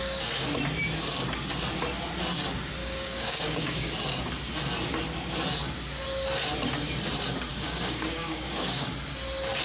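A 1919 50-ton railway steam crane's engine running on compressed air instead of steam: rhythmic hissing exhaust puffs, about one every three-quarters of a second, over a steady low hum. A short squeak recurs about every three seconds.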